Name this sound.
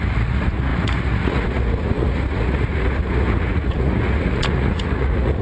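wind and water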